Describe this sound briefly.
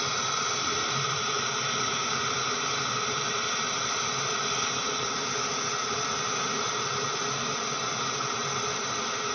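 Gas torch burning with a steady hissing rush as it melts aluminium filler wire onto a refrigerator's freezer evaporator plate, patching a leak where the plate was punctured.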